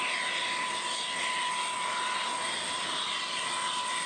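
Antonov An-225's turbines running steadily on the ground: an even rushing hiss with a constant high whine.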